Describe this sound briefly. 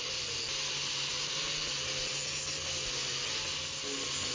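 Handheld angle grinder running under load, its disc grinding the steel head of an Estwing hatchet: a steady hiss of abrasive on metal over a constant motor whine, unbroken throughout.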